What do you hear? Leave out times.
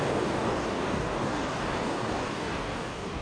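Ocean surf.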